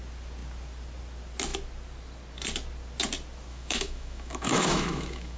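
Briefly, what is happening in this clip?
Friden STW10 electromechanical calculator being operated.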